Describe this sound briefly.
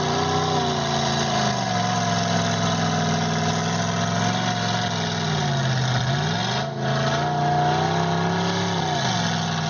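Mud truck engine running hard at fairly steady high revs.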